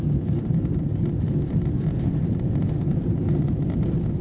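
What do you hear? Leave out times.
Steady low rumble inside the cabin of a Boeing 777-300ER taxiing after landing, its GE90 engines running at idle.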